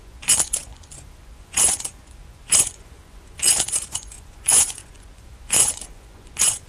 Keys rustling sounds.